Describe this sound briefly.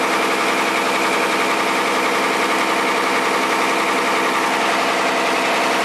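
A vehicle engine idling steadily close by: a constant hum with several fixed tones over a hiss.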